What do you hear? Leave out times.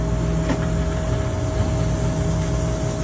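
Ribeye steaks sizzling on a very hot grill grate as they are laid on.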